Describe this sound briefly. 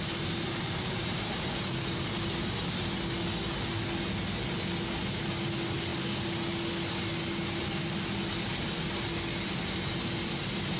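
Tammermatic UltraLux rollover car wash gantry running a pass over a car. A loud, even rushing noise lies under a steady hum, with no break.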